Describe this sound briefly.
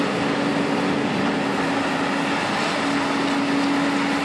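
A Bonfiglioli Squalo 2000 inclined scrap shear being loaded by a grab: heavy machinery running with a steady droning tone, while scrap metal clanks and rattles as it drops into the shear's box.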